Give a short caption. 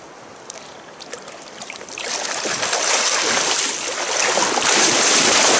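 Splashing in a shallow river: a hooked steelhead thrashing at the surface.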